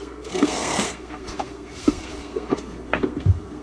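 A basketball being dribbled on a hard court, a bounce every half second or so, over a steady low hum, with a short burst of hiss about half a second in.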